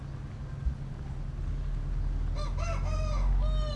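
A rooster crowing once, starting about two and a half seconds in: a few short notes, then a longer held note that falls at its end.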